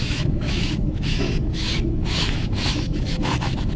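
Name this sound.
oil pastel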